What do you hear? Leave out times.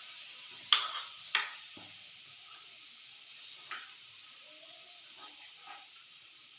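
Pressure cooker's weighted whistle valve lifting and venting steam.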